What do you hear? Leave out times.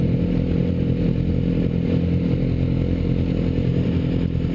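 Sportbike engines idling steadily, with no revving.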